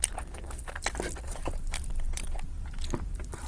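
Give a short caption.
Close-miked eating sounds: a person chewing big hand-fed mouthfuls of rice, with wet mouth sounds and many irregular sharp clicks.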